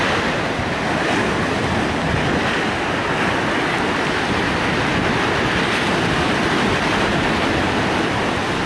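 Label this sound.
ocean surf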